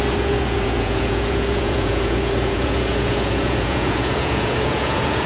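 Diesel engine of a Forland truck loaded with acacia logs, under load as it climbs a steep dirt track: a loud, steady, heavy drone with a held hum. It cuts off suddenly near the end.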